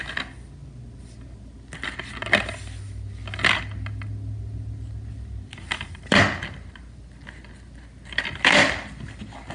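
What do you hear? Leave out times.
Plastic DVD cases being handled, opened and shut: a string of sharp, irregular clicks and snaps with short rustles between them.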